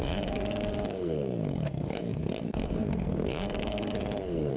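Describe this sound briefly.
Off-road dirt bike engine running under throttle, heard close from the camera rider's own bike.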